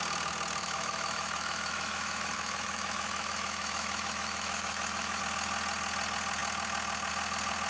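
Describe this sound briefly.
The 5.9-litre Cummins turbo-diesel inline-six of a 2001 Dodge Ram 2500 idling steadily.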